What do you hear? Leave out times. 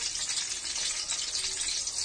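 Bitter gourds sizzling in hot oil in an iron kadai, a steady high hiss.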